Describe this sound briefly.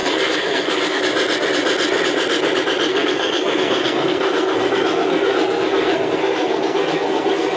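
A model N&W J 4-8-4 steam locomotive and its passenger cars running past on the layout's track: a steady running noise with rapid clicking from the wheels.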